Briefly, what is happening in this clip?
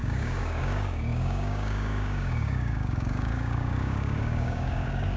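Motorcycle engine pulling away and accelerating.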